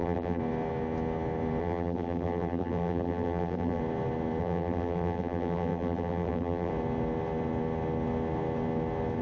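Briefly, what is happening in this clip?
Steady cabin drone of an Airbus A320-200 in flight, heard from inside the cabin: engine hum with several steady tones over a rushing airflow noise.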